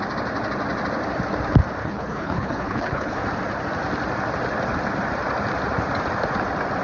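Steady rumble of a ride-on live-steam miniature train rolling along the track, heard from aboard, with one sharp thump just under one and a half seconds in.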